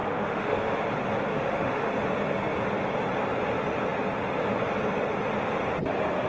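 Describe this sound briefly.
Steady rushing noise of a military jet's engine and airflow heard inside the cockpit in flight.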